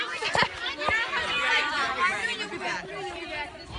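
Chatter of several young people's voices talking over one another, none of it clear.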